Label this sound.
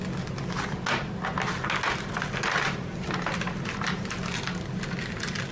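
protective film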